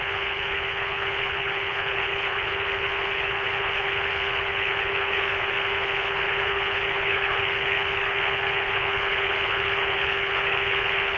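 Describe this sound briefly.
Steady radio static from an open channel between transmissions: an even hiss with a constant low hum tone underneath, unchanging throughout.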